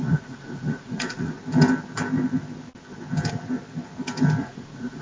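About half a dozen faint computer mouse clicks, scattered and irregular, over near silence.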